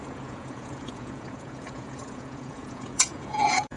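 Thick ground masala paste being scraped off a plastic plate with a spoon and sliding into a pressure cooker: soft wet sounds over a faint steady hiss, with a click and a short louder scrape a little after three seconds in.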